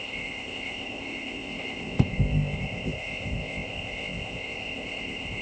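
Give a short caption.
A steady chorus of crickets and other night insects, with an evenly pulsing chirp.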